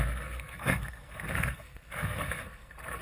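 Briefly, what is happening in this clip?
Water splashing and slapping against the bow of a Sunfish sailing dinghy under way through chop, in uneven surges, with wind buffeting the microphone.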